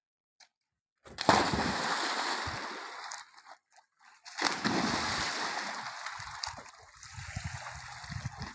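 People jumping into a swimming pool: a big splash about a second in and a second about four seconds in, each fading as the water settles, then smaller, uneven splashing from swimmers.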